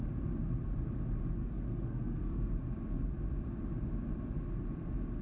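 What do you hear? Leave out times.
A car cruising at steady road speed, heard from inside the cabin: a steady low rumble of tyre and engine noise.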